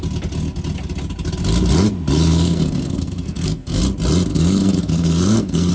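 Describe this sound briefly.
VL Commodore speedway stock car's engine running, with the throttle blipped again and again so the revs rise and fall in short bursts over a steady idle.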